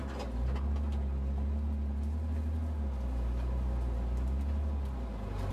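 Off-road 4x4's engine running steadily as it drives a rough forest track, a deep drone heard from inside the cab, with a few brief knocks mixed in.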